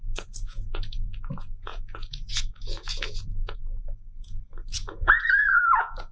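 Quick, irregular wet clicks and smacks of a baby sugar glider sucking milk from a feeding bottle's nipple. Near the end a kitten meows once, a call of about a second.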